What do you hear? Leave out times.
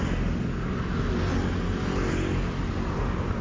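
Yamaha Mio M3 scooter's small single-cylinder engine running while riding in traffic.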